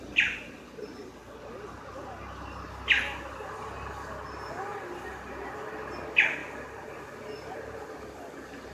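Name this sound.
bird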